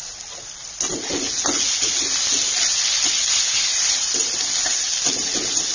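Sliced onions, green chillies and garlic sizzling in hot oil in a metal kadai while a spatula stirs them, scraping and tapping against the pan. The sizzle gets much louder about half a second in, with a sharp tap of the spatula on the metal.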